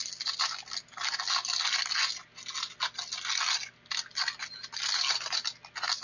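Clear plastic cellophane wrapper around a stack of trading cards crinkling and tearing as it is pulled open by hand, an irregular crackle with a couple of brief pauses.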